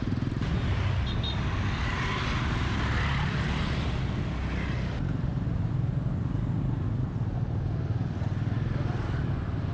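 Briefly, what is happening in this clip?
Wind buffeting the microphone over motorbike traffic passing on the bridge alongside.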